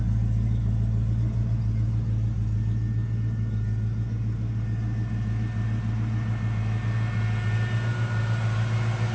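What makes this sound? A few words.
car engine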